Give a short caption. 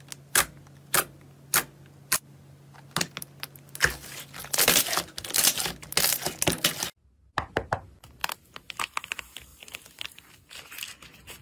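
Hand-played slime: a string of sharp clicks and pops as pink slime is stretched and pressed.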